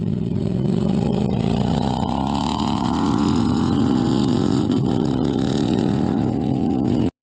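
A vehicle engine accelerating hard under full throttle, its pitch climbing steadily for about four seconds, dipping briefly as if in a gear change, then held high. The sound cuts off abruptly just before the end.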